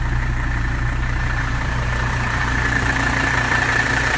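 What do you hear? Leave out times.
1983 Mercedes-Benz 300SD's five-cylinder turbo-diesel idling steadily, warming up after a cold start. It is muffled as heard from inside the cabin.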